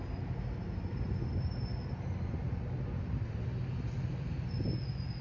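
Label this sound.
train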